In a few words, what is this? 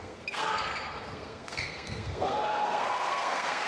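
badminton, crowd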